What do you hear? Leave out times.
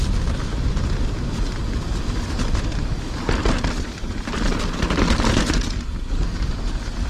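Wind buffeting a chest-mounted action camera's microphone over the rumble of mountain bike tyres on a fast descent. A steady low rumble runs throughout, with louder rushes of noise coming and going several times.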